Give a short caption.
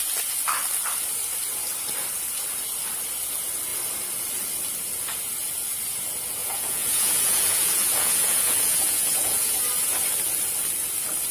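Minced garlic sizzling in hot oil in a non-stick frying pan.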